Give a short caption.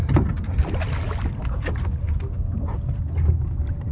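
Water splashing as a small snook is reeled alongside the boat and thrashes at the surface.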